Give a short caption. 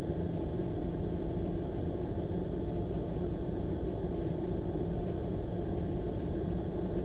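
Steady low rumble of a car engine idling, heard from inside the stationary car's cabin.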